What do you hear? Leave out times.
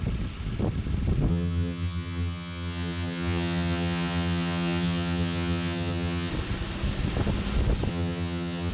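Case 580N backhoe loader's diesel engine running at low revs as the machine drives, under heavy wind buffeting on the microphone.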